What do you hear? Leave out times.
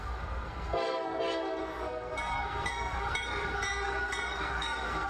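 Diesel freight train rolling past with a steady low rumble.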